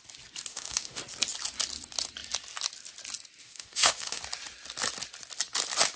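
Foil wrapper of a Pokémon TCG Lost Origin booster pack crinkling as it is handled and torn open. The crackles are irregular, and the sharpest one comes about four seconds in.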